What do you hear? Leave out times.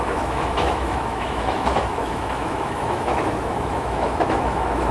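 Tokyo Metro 10000 series electric train running.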